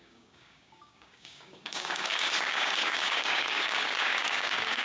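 After a quiet moment, an audience breaks into applause about two seconds in and keeps clapping steadily.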